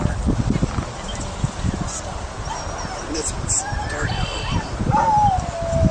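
A dog whining in long, sliding tones, one falling whine ending right at the start and another rising then falling about five seconds in, over wind buffeting the microphone.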